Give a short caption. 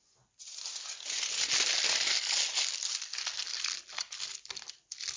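Aluminium foil crinkling as a foil figure is squeezed and handled.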